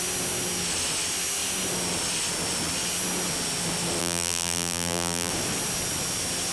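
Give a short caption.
Blade mCP X BL micro RC helicopter in flight, heard from on board: a loud, steady high-pitched electric motor whine over the buzz of the rotors.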